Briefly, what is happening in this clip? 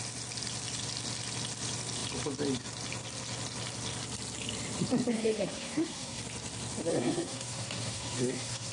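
Bacon sizzling steadily in a frying pan, with a few faint voices in the background.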